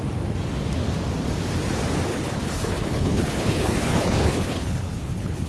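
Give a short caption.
Ocean surf washing onto the shore in a steady rush, recorded on a phone with wind buffeting its microphone.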